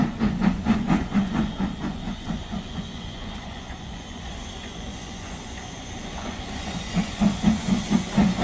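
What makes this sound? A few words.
steam locomotive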